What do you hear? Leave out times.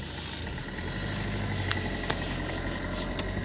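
Car engine running and the car driving as it turns around, heard from inside the cabin as a steady low rumble.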